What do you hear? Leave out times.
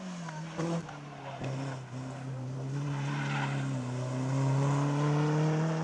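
A rally car's engine coming close and passing at speed.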